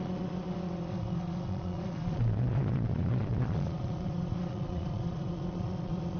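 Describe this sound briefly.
A flying drone's electric motors and propellers whining steadily at several fixed pitches.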